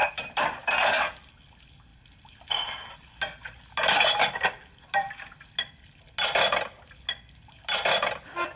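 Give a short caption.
Dishes and utensils clattering and scraping in irregular bursts.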